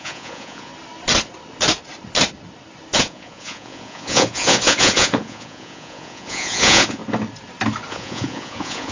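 Tools being handled at a workbench while assembling a melamine cabinet box: a few sharp separate knocks and clicks, a quick run of clicks about four and a half seconds in, and a short burst of noise about six and a half seconds in.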